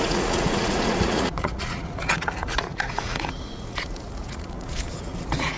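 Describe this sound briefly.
A hot-water dispenser gives a short beep.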